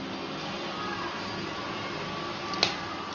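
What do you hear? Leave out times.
Nail nippers cutting into a thick, curled toenail.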